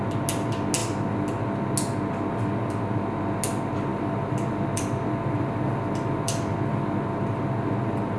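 Steady room tone: an even hiss with a low electrical hum and a couple of thin steady tones, broken by a handful of short sharp clicks at irregular moments.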